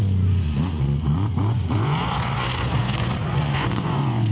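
Racing monster truck engines revving hard, the pitch rising and falling again and again as the throttle is worked on and off.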